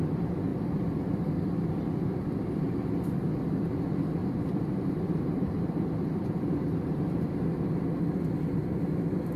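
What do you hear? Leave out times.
Steady cabin noise of a jet airliner in flight: engine and airflow noise heard inside the cabin.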